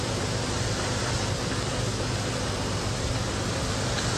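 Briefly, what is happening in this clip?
A steady rushing hiss with no voices.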